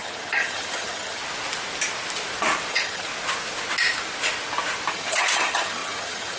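Scattered small metallic clicks and taps, with a quick cluster about five and a half seconds in, from a tool and hands working loose the clip that holds the copper cooling-water inlet tube on a Hangkai 3.6 hp outboard powerhead.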